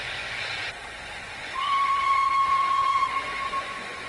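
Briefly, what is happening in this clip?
Steam railway recording played from old reel-to-reel tape.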